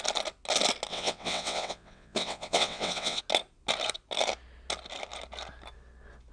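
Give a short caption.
Loose LEGO plastic pieces clattering and scraping as a hand sifts through them in search of one part.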